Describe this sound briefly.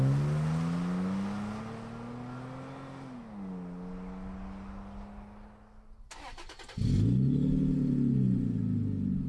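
Toyota Tacoma V6 exhaust through an aftermarket cat-back dual exhaust system, revved repeatedly: each rev climbs and falls back, and the engine settles to a steady idle between runs.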